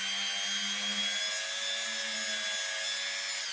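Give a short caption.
A few faint clicks.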